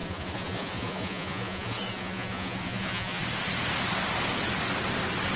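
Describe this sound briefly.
A steady outdoor wash of noise over a low, steady engine-like hum.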